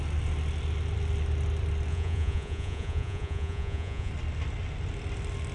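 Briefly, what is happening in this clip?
State Railway of Thailand train's diesel engine idling: a steady low rumble.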